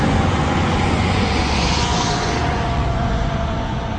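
Fire engine on an emergency response driving away, its engine and siren fading with distance, with a steady tone sliding slowly lower.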